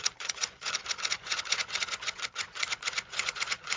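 Typewriter keys clacking in a fast, uneven run of several strikes a second.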